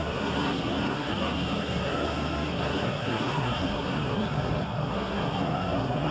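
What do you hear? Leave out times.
Two newly replaced refrigeration compressors in an air-handling unit running together with a steady hum made of several even tones. Both compressors are running normally.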